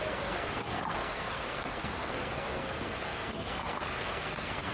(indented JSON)
{
  "title": "Pirita Beach Tallinn, swings and sea noise",
  "date": "2010-05-21 16:45:00",
  "description": "recording from the Sonic Surveys of Tallinn workshop, May 2010",
  "latitude": "59.48",
  "longitude": "24.84",
  "altitude": "9",
  "timezone": "Europe/Tallinn"
}